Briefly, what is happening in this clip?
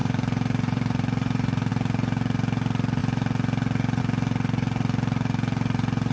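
Small petrol-engine water pump running steadily at one speed, pumping water out through a plastic discharge pipe.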